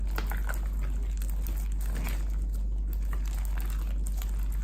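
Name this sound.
slime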